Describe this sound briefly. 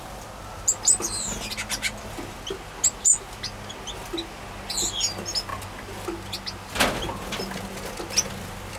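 Small aviary finches chirping with short, scattered high calls and quick sweeping notes, with brief wing flutters and sharp clicks from birds landing on perches and nest boxes. A faint steady low hum sits beneath.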